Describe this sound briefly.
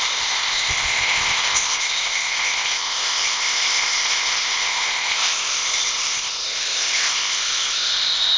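Milwaukee power tool grinding away a metal mounting boss on the front of a Ford 4.6 3V V8 so a power steering pump will clear. It is a steady, high-pitched grinding with only brief dips.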